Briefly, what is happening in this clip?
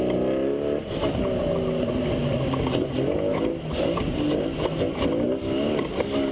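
Modified Toyota FJ40 offroad racer's engine, heard from inside its open cab, revving up and down repeatedly as it is driven through mud.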